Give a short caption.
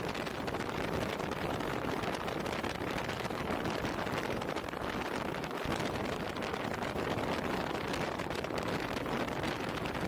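Steady rush of wind on the microphone and road noise from a moving car, holding at an even level.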